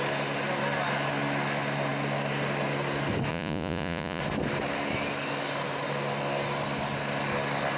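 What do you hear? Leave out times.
Helicopter on a helipad running on the ground, a steady drone with an even hum.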